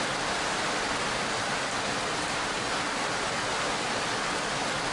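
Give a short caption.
Steady gentle rain, an even hiss with faint scattered drop ticks.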